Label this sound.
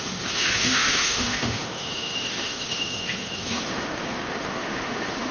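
kitchen faucet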